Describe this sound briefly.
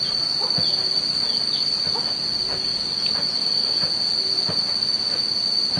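Steady high-pitched insect trill at dawn, the loudest sound, with a few faint bird calls breaking in.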